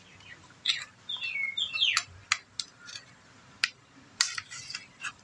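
Metal spoon and plastic ladle clinking and scraping against a stainless steel bowl while mixing raw catfish with chopped spices and tomatoes, with several sharp clinks. A few short falling chirps come in around one and a half seconds in.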